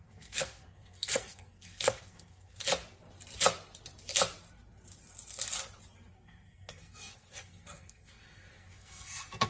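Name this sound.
knife chopping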